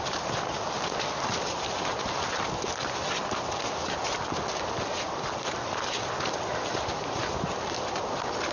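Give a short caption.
Footsteps of people and dogs walking on a dirt forest trail: irregular soft steps and sharp clicks over a steady background hiss.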